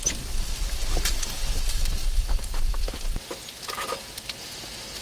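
Low rumble of the camera being handled and repositioned, stopping abruptly a little past three seconds in, over a steady hiss, with a few light clicks and knocks.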